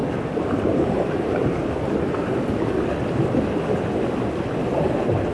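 Steady rushing noise of a flowing river, mixed with wind on the microphone.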